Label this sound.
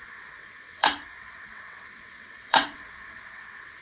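metronome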